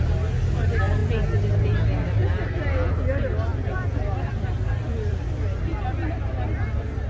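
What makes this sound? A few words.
motorcycle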